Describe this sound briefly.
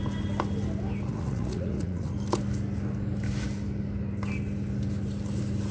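Scissors snipping leafy dwarf copperleaf stems.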